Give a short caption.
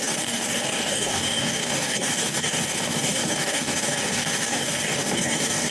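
Zanussi Electrolux 1200 6 kg front-loading washing machine spinning its drum.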